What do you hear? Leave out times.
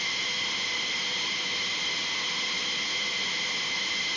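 Fighter jet engine running on the ground, a loud, steady high-pitched turbine whine.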